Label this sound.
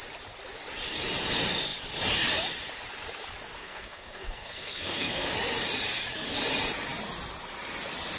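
sound effects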